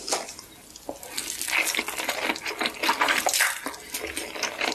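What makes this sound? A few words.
noodle slurping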